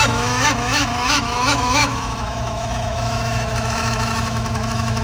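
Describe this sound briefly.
Coolant pumps of a BMW S63TU V8 running during the cooling-system fill and bleed, with coolant flowing through.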